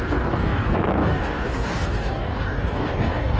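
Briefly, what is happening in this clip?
Motorcycle riding on a loose dirt road.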